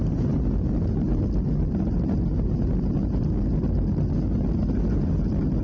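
Steady, loud rumble of a Boeing 757 heard from inside the passenger cabin as the airliner rolls along the ground: jet engine and rolling noise with no distinct tones or changes.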